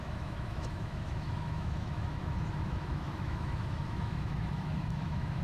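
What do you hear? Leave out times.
Diesel locomotives of an approaching coal train, heard before they come into view: a steady low engine rumble that grows slowly louder.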